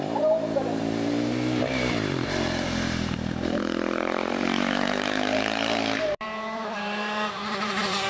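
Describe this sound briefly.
Racing motorcycle engines revving hard and changing gear as bikes accelerate past on a hill climb.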